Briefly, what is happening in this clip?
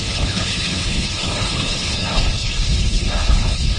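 Wind rumbling on a bike-mounted microphone.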